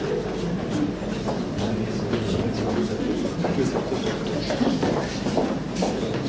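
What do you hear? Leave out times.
Indistinct murmur of several people talking quietly in a room, with scattered small clicks and shuffling.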